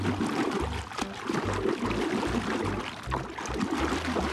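A hand squishing and swishing through wet, stringy material in coloured water: wet squelching, sloshing and splashing.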